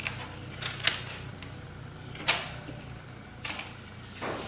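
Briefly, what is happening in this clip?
Duct tape being wrapped and pressed onto a tight bundle of cardboard strips: scattered sharp snaps and crackles.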